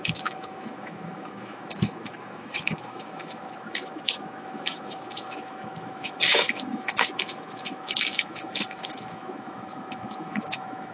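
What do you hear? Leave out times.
Scattered light clicks and scraping taps of small objects handled on a desk, with two louder knocks, over a faint steady hum.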